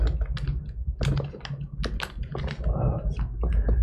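Crinkling and crackling of a sealed trading-card pack wrapper being pried and torn open by hand, a rapid, irregular run of sharp crackles. The seal is glued tight and hard to open.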